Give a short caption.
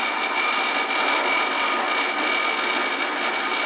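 Benchtop drill press running steadily while its bit is fed down to drill holes in a wooden board, a constant motor whine over the noise of the cutting.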